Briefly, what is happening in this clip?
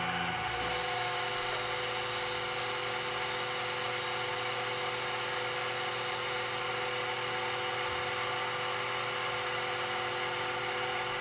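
Small CNC lathe turning a metal part with a carbide insert: a steady high-pitched machine whine whose pitch shifts in steps several times.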